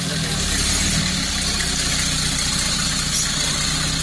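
Engine of an off-road buggy running at low revs as it crawls through deep mud. The note steps up slightly about half a second in and then holds steady.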